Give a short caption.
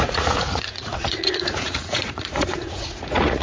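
Poly tarp with grommets rustling and crinkling as it is pulled and handled over a vehicle, with heavy breathing.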